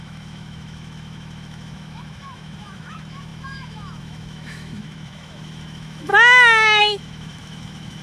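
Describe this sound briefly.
Zero-turn riding mower engine running steadily at low speed.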